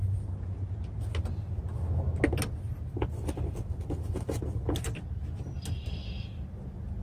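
Light clicks and knocks of a Freightliner truck's wiper arm being worked by hand at its pivot on the wiper linkage, an arm that will not seat all the way, over a low steady rumble. A short squeak comes near the end.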